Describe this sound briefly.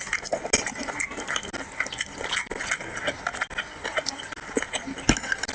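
Close-up eating sounds of mutton head curry and rice: chewing and biting with many small wet clicks and crunches, along with fingers working through the sticky curry.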